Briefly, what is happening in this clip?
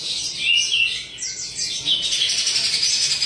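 Caged grey-cheeked bulbul (cucak jenggot) singing repeated phrases of rapid high notes.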